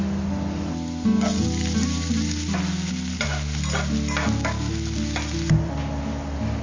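Food sizzling in hot oil in a frying pan, stirred with a few clicks of the spatula. The sizzle starts suddenly over a second in and cuts off near the end.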